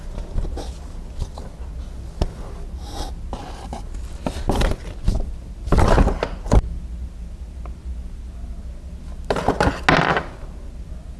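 Hands leafing through and unfolding a paper instruction leaflet: paper rustling with light taps and clicks of handling, and a louder rustle late on.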